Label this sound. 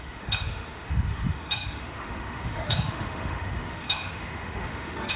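crossing bell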